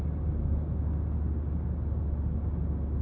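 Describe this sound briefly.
Steady low rumble of a car's engine and tyres heard from inside the cabin while cruising at motorway speed.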